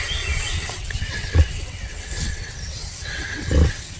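A sow grunting low a few times, near the start, about one and a half seconds in and near the end (the loudest), while her newborn piglets nurse. Faint high squeaks sound softly over the grunts.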